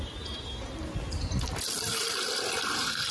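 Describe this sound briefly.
Water poured from a metal bucket in a thin stream into a small clay pot, splashing as it fills.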